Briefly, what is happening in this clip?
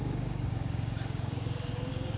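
A road vehicle's engine running close by, a steady low throb.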